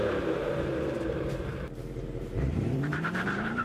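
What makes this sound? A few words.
car exhaust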